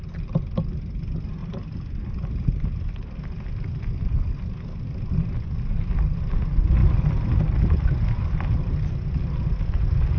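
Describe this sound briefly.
E-mountain bike rolling over a gravel track.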